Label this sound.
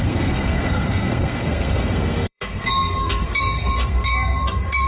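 commuter train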